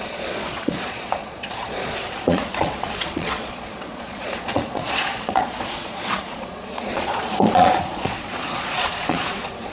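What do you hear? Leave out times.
Hands kneading millet-flour and vegetable dough in a stainless steel bowl: rustling and pressing.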